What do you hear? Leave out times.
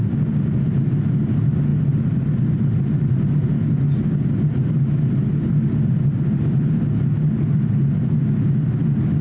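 Steady cabin noise of a Boeing 787-8 in flight, heard from inside the passenger cabin: an even, low rumble of its Rolls-Royce Trent 1000 turbofan engines and the airflow over the fuselage, without change.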